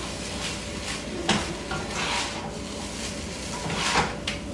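Fried rice being stirred in a frying pan on the stove, with irregular scraping strokes of the utensil against the pan over a light sizzle, as soy sauce is mixed in.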